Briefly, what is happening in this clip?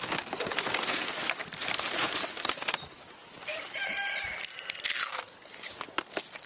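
Farmyard rooster and chickens calling.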